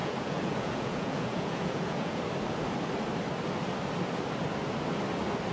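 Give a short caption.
Waterfall rushing steadily, a constant hiss of falling water with no breaks.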